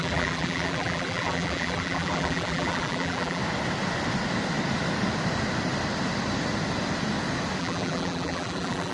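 Steady rush of churning storm-driven sea water surging over the shore, with wind rumbling on the microphone.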